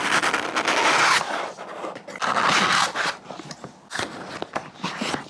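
Close-miked cardboard shipping box being opened: two long scrapes as the flaps are pulled open and folded back, then light taps and brushing as the boxed laptop is slid out of the cardboard.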